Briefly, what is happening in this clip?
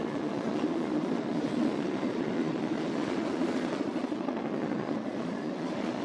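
BNSF intermodal freight train rolling past, its cars' wheels running steadily on the rails.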